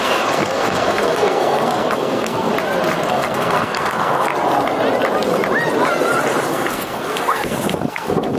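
A crowd of spectators talking and calling out over a steady rushing roar from the jet engines of a twin-jet airliner that has just landed and is slowing down the runway.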